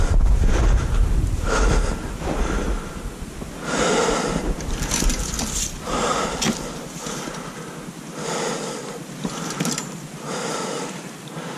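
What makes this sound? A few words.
breathing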